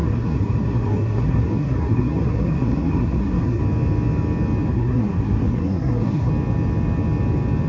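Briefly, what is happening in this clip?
Jet engine noise inside the cabin of a Boeing 737 MAX airliner, its CFM LEAP-1B turbofans running: a loud, steady rumble with several steady whining tones above it.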